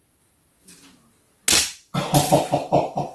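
A small, ultralight 3D-printed glider strikes the camera: one sharp click about one and a half seconds in, the loudest sound here. A man then laughs in short, quick bursts.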